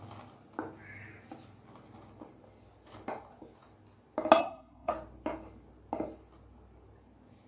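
Stainless-steel bowl and spoon knocking and scraping against each other and the saucepan rim as boiled vermicelli is pushed out into the custard. Scattered metal clinks, with a quick run of sharper, louder knocks about four to six seconds in.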